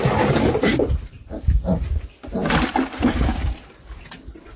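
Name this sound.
pig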